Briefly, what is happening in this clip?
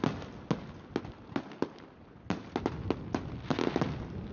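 Aerial firework shells bursting in quick succession: a dense run of sharp bangs with a noisy rush beneath them in stretches.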